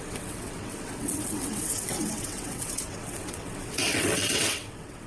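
Metal ladle scraping and knocking against a small nonstick frying pan as a pancake is worked loose for flipping. There is faint scraping around the middle, then a quick clattering run of about eight scrapes near the end.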